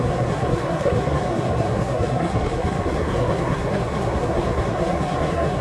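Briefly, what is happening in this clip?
EMD SD9 locomotive's 16-cylinder 567C two-stroke diesel engine catching on start-up.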